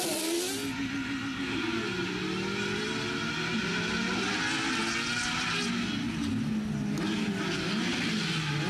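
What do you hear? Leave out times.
Engines of two off-road racing buggies revving hard, their pitch repeatedly climbing and dropping as they accelerate, shift and brake.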